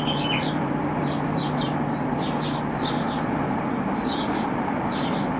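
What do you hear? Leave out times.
Steady low hum and rushing noise of an Indian Railways WAP-5 electric locomotive standing at a platform, with small birds chirping over it again and again.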